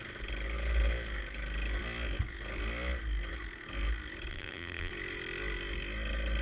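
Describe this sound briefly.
Kawasaki KDX two-stroke dirt bike engine running under load, its pitch rising and falling continually as the throttle is worked over rough, muddy trail, heard from the rider's own position.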